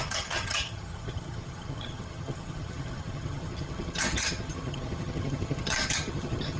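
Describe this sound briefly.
Tatung Hugger ceiling fan running with a steady electric motor hum.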